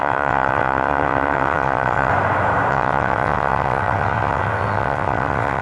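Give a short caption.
Passenger train heard receding into the distance, a steady rumble of wheels on rails slowly fading.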